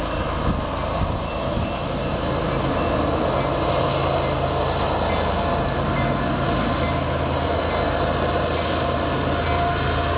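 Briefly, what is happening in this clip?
Union Pacific diesel locomotives at the head of an empty coal train running steadily and drawing closer.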